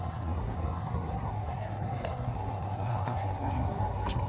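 Cricket chirping, short chirps repeating at a steady pace about every two-thirds of a second, over a steady low rumble. One sharp click comes near the end.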